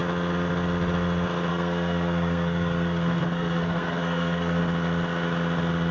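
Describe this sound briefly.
Light aircraft's piston engine and propeller running at a steady speed, one even engine note that holds its pitch throughout.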